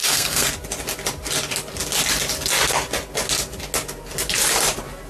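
Foil booster pack wrapper crinkling and rustling as it is handled, in several short bursts; the loudest is at the very start, with more about halfway through and near the end.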